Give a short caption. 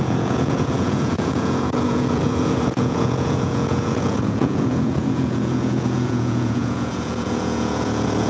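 Motorcycle engine at track speed, its pitch repeatedly climbing under throttle and falling away as the rider eases off.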